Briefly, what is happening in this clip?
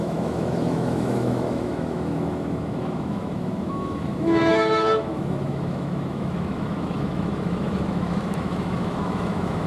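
Diesel locomotive hauling a passenger train through a station at speed without stopping.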